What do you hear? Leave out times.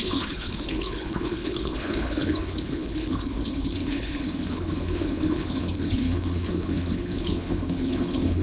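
A basketball bouncing on a hard court.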